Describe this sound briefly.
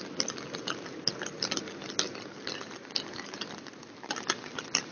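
Rainwater running over a flooded street: a steady rushing with many irregular crackling clicks throughout.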